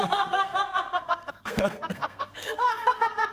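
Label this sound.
laughter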